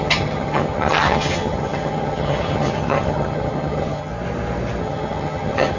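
Handling noise as a Bell Custom 500 open-face motorcycle helmet and sunglasses are taken off: a few separate knocks and rustles, the loudest about a second in, over a steady low hum.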